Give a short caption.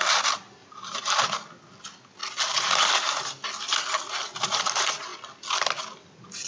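Paper rustling and crinkling in irregular bursts with short pauses, as white shredded paper is stuffed by hand into a small clear container.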